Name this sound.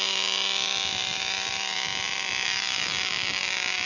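model engine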